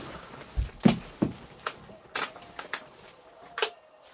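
Scattered handling and movement noises in a small vocal booth: a few low thumps about half a second in, then several sharp clicks and knocks spread through the rest.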